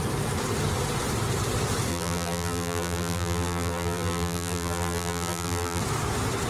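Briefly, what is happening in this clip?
Preet 987 combine harvester's diesel engine and machinery running steadily with a low drone.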